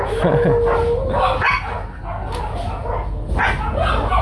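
Bắc Hà dogs barking and yelping, with three loud sharp barks spread through the few seconds and quieter yips between them.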